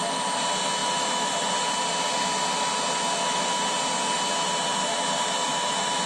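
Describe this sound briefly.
Electric air pump running steadily while inflating an inflatable: an even rush of air with a steady high whine.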